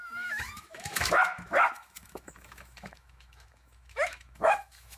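Cockapoo barking excitedly in short barks, two in quick succession, then another pair about four seconds in, with a clatter of knocks in the first two seconds.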